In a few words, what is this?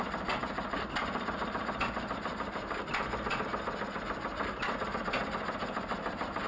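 hit-and-miss engine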